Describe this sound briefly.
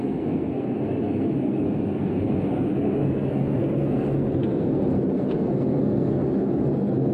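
Large stainless-steel swing sieve running under load, black granular material sifting across its screen deck: a loud, continuous mechanical rumble with a steady low hum.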